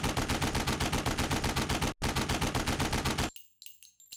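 Rapid automatic gunfire, about nine shots a second, with a brief break about two seconds in; it stops about three and a half seconds in. Faint metallic clinks and high ringing follow.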